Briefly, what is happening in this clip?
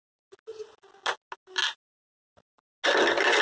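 Hard plastic toy fruit pieces clicking and knocking as they are handled and set down, with two longer crackling rasps.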